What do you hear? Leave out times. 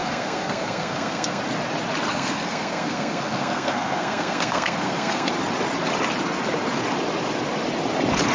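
Shallow river rushing over rocks and small rapids, a steady, even wash of water.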